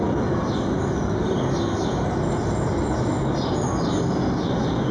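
Steady low outdoor background rumble, with a bird chirping faintly over it in short falling notes about every half second to a second.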